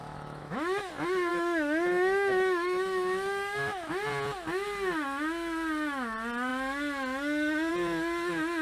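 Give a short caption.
Gasoline chainsaw cutting into a tree stump and its roots.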